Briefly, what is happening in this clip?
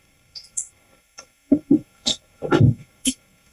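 Irregular short clicks and soft knocks, a dozen or so, some with a dull low thud, like desk, keyboard or handling noise, heard over an open video-call microphone with dead silence between them.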